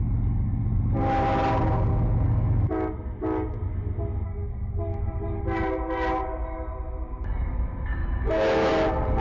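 Diesel locomotive's multi-chime air horn sounding a horn salute: one long blast, two quick short ones, then longer blasts, over the low rumble of the moving train.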